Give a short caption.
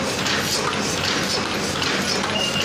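Paper cup forming machine running: a steady hum under a regular, rhythmic mechanical clacking.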